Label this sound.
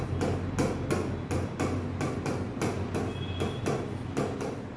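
writing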